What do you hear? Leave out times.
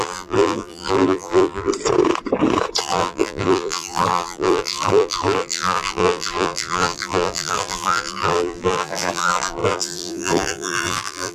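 Carbonated white ice being bitten and chewed close to a clip-on microphone.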